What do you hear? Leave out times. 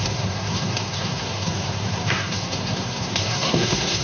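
Olive oil sizzling steadily with a light crackle around garlic cloves and freshly added chopped red onion in a ceramic frying pan, over moderate heat. A wooden spatula gives a few light ticks against the pan.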